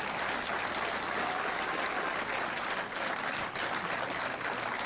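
Audience applause: many hands clapping steadily, welcoming a guest who has just been introduced.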